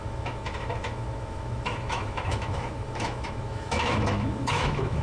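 A small fingerboard rail being handled and worked with wax over a gas stove burner. There are faint scattered ticks and clicks, then a few louder scrapes and knocks in the last second and a half.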